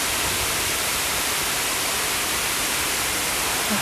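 Steady, even hiss picked up by a compact camera's microphone, with no speech.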